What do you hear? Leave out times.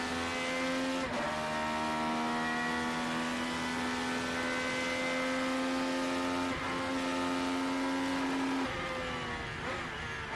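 Ferrari 333SP's 4.0-litre naturally aspirated V12 heard from the cockpit, running at high revs through upshifts.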